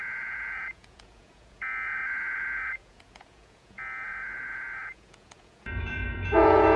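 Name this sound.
EAS tones, train horn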